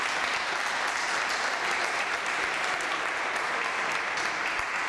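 Applause: a group of children and adults clapping steadily.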